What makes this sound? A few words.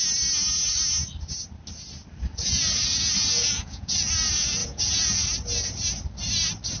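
bumblebee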